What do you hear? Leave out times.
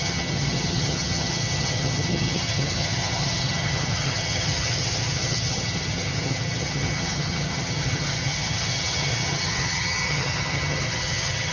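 Aircraft engines running steadily: a low drone under a high, even whine that holds its pitch and loudness throughout.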